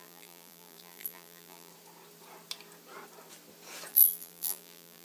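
Greater Swiss Mountain Dog play-fighting with a cat: faint dog vocal sounds with scuffling and mouthing, and two sharp clicks about four seconds in.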